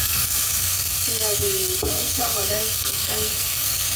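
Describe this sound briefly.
Tomato wedges and garlic sizzling in oil in a stainless steel pot, fried to draw out the tomatoes' colour. Chopsticks stir them, with frequent short clicks against the pot.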